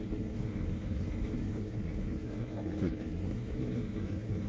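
Kawasaki Ninja 250's parallel-twin engine running steadily at high revs at freeway speed, its drone mixed with heavy wind rumble.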